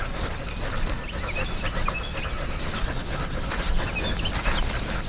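Dog panting heard up close through a camera strapped to the dog, with a rumbling, uneven rubbing and bumping from the mount as the dog moves.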